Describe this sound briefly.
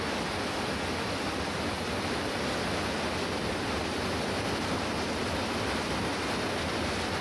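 Steady rushing water that grows slowly louder.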